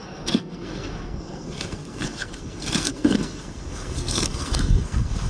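Metal hand digger scraping and jabbing into loose soil: a run of irregular scrapes of varying strength.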